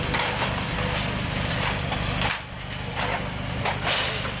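Demolition excavator's grab crunching through heaps of broken timber, splintering wood in several sharp cracks with the heaviest crunch a little before the end, over a steady diesel engine drone.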